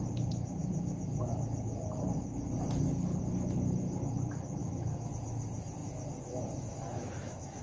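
A faint, steady high-pitched pulsing trill over a low background rumble.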